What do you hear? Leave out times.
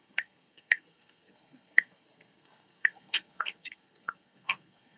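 Scattered faint clicks and taps, about twenty at an uneven pace.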